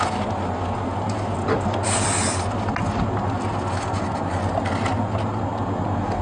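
A short burst of aerosol spray, a hiss of about half a second about one and a half seconds in, of the kind made by CA glue accelerator sprayed onto a foam joint, followed by one sharp click. A steady low hum runs underneath.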